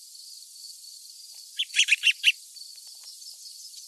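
A small songbird calling: a quick burst of about five sharp chirps about two seconds in, over a steady faint high-pitched hiss.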